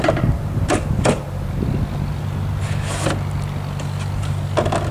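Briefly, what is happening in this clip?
Basketballs knocking against the hoop, the driveway and a pole-mounted ball bin.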